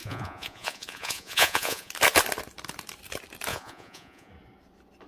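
Shiny plastic-foil hockey card pack wrapper crinkling as it is pulled open by hand, a dense crackle that is loudest in the middle and dies away about four seconds in.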